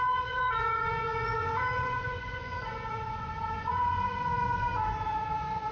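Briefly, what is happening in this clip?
French two-tone emergency vehicle sirens, the alternating high-low 'pin-pon', with engine and traffic rumble underneath.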